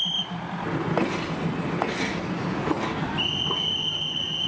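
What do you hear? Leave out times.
Passenger train rumbling with scattered clicks and clatter.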